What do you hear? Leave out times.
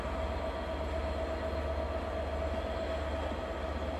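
Class 67 diesel-electric locomotive with its two-stroke V12 engine running under power as it hauls a coach train past: a steady low rumble under a held whine, with a few sharp clicks.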